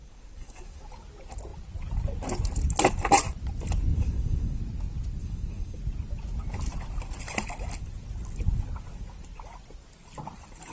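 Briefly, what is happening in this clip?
A fishing handline being hauled in by hand over the side of a small boat: a few brief rustling, splashing handling sounds over a low steady rumble.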